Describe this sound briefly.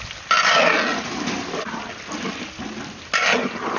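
Rolled potato pieces deep-frying in a wok of hot oil, sizzling steadily, with a metal spatula stirring and scraping through them in four loud strokes.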